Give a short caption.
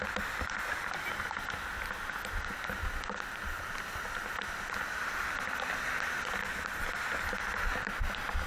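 Steady rain, with frequent sharp, irregular ticks of raindrops hitting hard surfaces.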